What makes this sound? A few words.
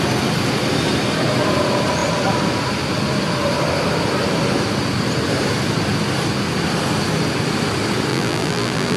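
ambient noise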